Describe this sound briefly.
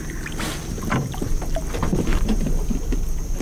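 Small boat on the water.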